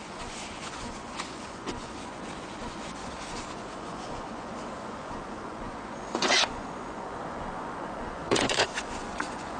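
Cloth being handled and rubbed, with faint small clicks and two brief loud rustles of fabric, one about two-thirds of the way through and another near the end.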